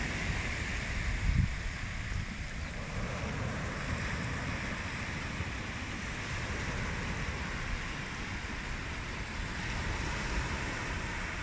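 Steady wash of water: small surf breaking on a beach and muddy runoff streaming over pebbles, with wind buffeting the microphone in a low rumble, strongest about one and a half seconds in.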